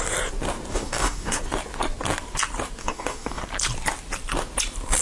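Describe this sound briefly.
Close-miked biting and crunching of frozen ice treats: dense, sharp cracks of ice breaking between the teeth, with chewing.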